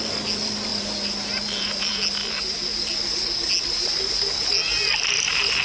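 Tropical jungle ambience: a steady high-pitched insect drone with a regular series of low frog croaks, several a second.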